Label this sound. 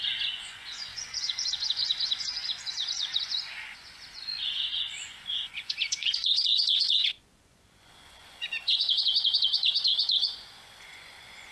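songbird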